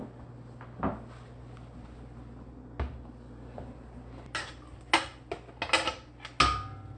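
Metal spoon knocking and scraping in a large aluminium stockpot of chili, with scattered clanks of the pot being handled. The clanks come singly at first and bunch together in the second half, one of them ringing briefly.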